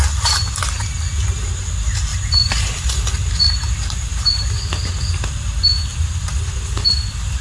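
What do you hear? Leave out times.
Forest ambience.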